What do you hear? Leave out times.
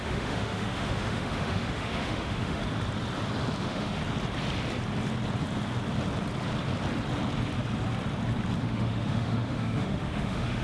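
Steady wind rushing over the microphone, with waves on open water.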